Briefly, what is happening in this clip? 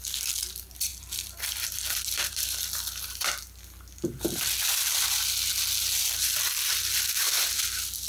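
Wrapping being crinkled and torn by hand to free a small glass jar, in on-and-off rustling spells with a few sharp clicks.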